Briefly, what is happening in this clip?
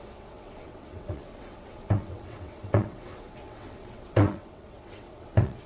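Yeast dough kneaded by hand in a glass mixing bowl.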